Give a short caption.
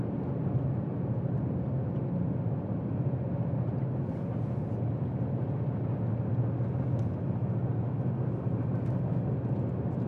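A steady engine drone with a constant low hum that does not change.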